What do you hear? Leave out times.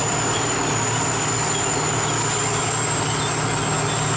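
Sakpattana KM-D 4.1 rice combine harvester, with a turbocharged 225 hp engine, running steadily while harvesting: a deep, even engine drone with a steady high whine above it.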